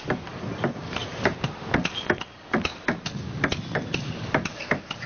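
A fast table tennis rally: the celluloid ball clicks sharply off the players' bats and the table in quick alternation, several hits a second.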